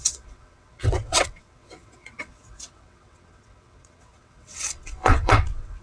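A trading card sliding into a clear rigid plastic toploader, with faint scrapes of card and plastic, then two sharp clicks close together near the end.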